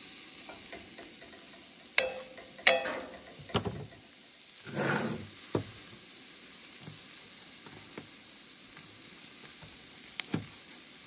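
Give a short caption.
Diced vegetables sizzling in a hot cast-iron skillet, with a wooden spatula scraping and knocking against the pan as they are stirred.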